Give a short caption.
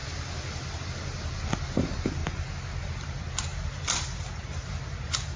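Large hand garden shears snipping a bush: sharp snips at uneven intervals, two of them louder, over a steady low hum.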